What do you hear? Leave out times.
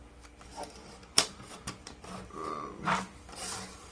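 Candy bar wrapper crinkling and rustling as it is torn open and handled.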